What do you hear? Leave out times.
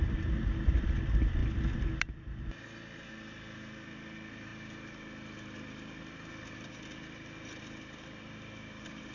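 Kubota T1760 lawn tractor engine running steadily as the tractor drives across the lawn.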